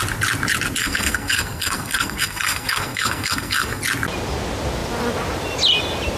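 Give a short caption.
A string of short small-animal sound clips: high chirps over a hiss, fast trains of clicking chirps, high twittering, and a faint steady high-pitched trill.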